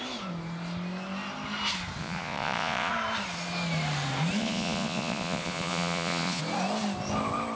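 Renault 5 rally car's engine held at high revs, its note rising and falling as the throttle is lifted and fed in through the bends, with a high wavering tyre squeal over it. There are a couple of sharp cracks near the start.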